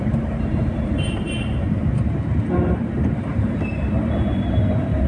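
City road traffic: a steady rumble of vehicles, with short horn beeps about a second in and again near the end.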